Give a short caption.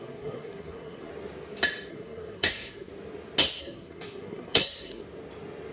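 Sledgehammer blows from a striker on hot steel on an anvil, forging tongs.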